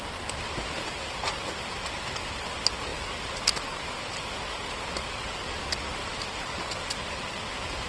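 Wooden jigsaw puzzle pieces clicking and tapping on a table as they are handled, a few sharp clicks scattered over a steady hiss.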